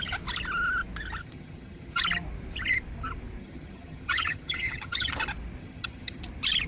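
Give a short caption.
Budgerigars chirping in short, separate calls.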